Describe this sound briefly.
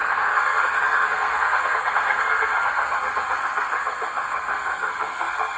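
Sound-decoder recording of a British Rail Class 24 diesel engine played through a model locomotive's small speaker. The engine runs with a steady whine.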